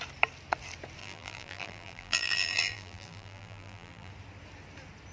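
Metal spoon clinking against a bowl while stirring batter: two sharp clinks in the first second, then a short ringing clatter about two and a half seconds in.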